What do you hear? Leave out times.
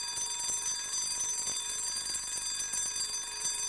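Twin-bell alarm clock ringing loud and continuously.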